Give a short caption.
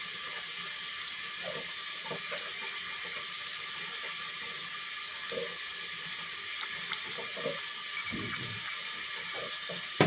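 Tap water running into a sink basin in a steady hiss, with frequent small splashes and drips ticking through it.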